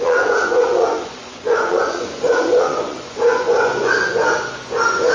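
Dogs barking in about six loud bursts, each about a second long, with short gaps between them.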